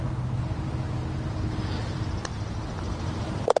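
A single faint click of a putter striking a range ball about two and a half seconds in, over a steady low background hum.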